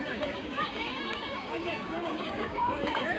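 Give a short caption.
Overlapping voices of spectators and young players chattering and calling out around an outdoor field hockey game.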